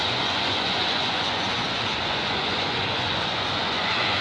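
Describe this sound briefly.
Freight train of tank cars rolling past, a steady, unbroken rolling noise from the passing cars.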